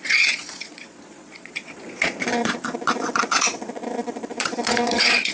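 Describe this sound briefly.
Utility knife blade cutting into bars of dry soap, shavings and scored soap cubes crunching and crumbling off in runs of short crisp strokes with brief pauses between.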